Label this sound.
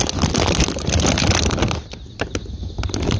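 rustling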